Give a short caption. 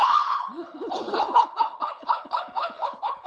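People laughing.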